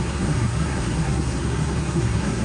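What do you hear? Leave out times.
A motor runs steadily in the background with an unchanging low hum.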